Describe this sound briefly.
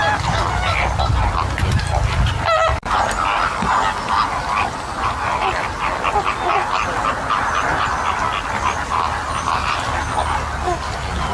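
A flock of greater flamingos calling: a dense, continuous chatter of goose-like honks.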